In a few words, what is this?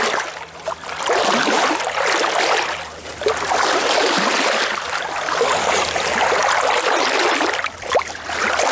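water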